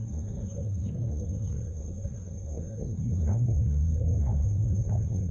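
Frogs calling: a steady, high-pitched pulsing trill throughout, with a few short falling chirps in the second half, over a low rumble that grows louder about halfway through.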